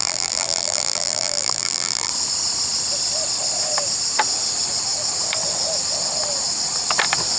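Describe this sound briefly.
A steady, high-pitched insect chorus.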